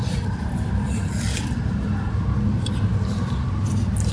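Goat leather being drawn through a Schärf-Fix bookbinder's skiving machine, its razor blade shaving the leather thin: a few soft scraping strokes over a steady low hum.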